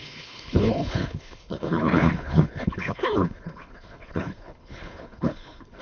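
An animal calling: a run of whining calls that slide up and down in pitch for about three seconds, then a few shorter ones.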